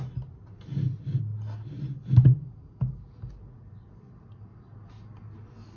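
Rotor of a small induction motor being pulled by hand out of its stator, with its end shield attached: a few dull clunks and scrapes of metal parts, the loudest about two seconds in, then quieter handling.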